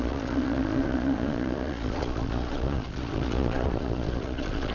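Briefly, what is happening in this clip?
Mountain bike riding down a wet, muddy dirt trail: tyres rolling through mud and the bike rattling over the ground, mixed with wind on the microphone.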